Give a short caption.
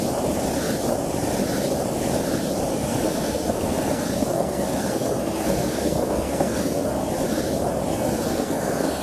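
A fire hydrant opened fully.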